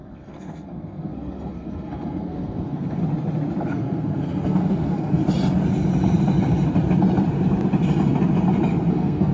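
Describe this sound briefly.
JR Shikoku 2700 series diesel train running past on the track.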